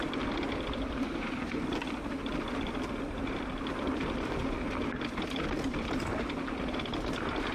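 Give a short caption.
Electric mountain bike running fast down a rough dirt trail: a steady rush of riding noise from tyres on dirt and air past the camera, with frequent sharp knocks and rattles as the bike hits bumps and rocks.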